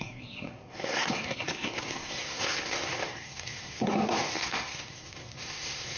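Plastic wrapping crinkling and rustling as the new camshaft is handled out of its packaging, with a sharp click about a second in and a louder rustle around four seconds in.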